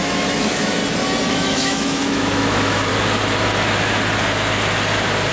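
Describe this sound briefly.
Feller buncher's disc-saw head and diesel engine running steadily.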